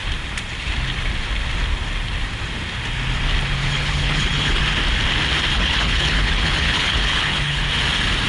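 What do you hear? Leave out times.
SUV driving slowly over a dirt forest road: a steady engine drone under tyre and road noise, with wind buffeting a microphone mounted outside the vehicle.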